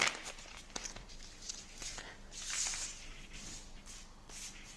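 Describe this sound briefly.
A deck of oracle cards being riffle-shuffled.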